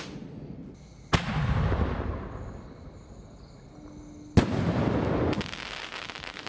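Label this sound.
fireworks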